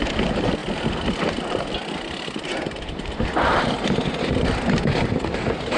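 Mountain bike riding down a forest dirt trail: tyres rolling over soil and roots with frequent knocks and rattles from the bike, busier and louder from about three and a half seconds in.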